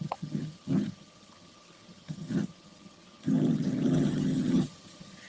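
A sleeping beagle snoring: a few short snores in the first three seconds, then a longer, louder pitched snore lasting over a second about three and a half seconds in.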